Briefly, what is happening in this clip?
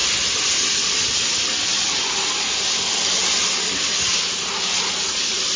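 Garden hose spray nozzle showering water onto coarse decomposed granite grit in a plastic colander, a steady hiss of water rinsing the silt out of the grit.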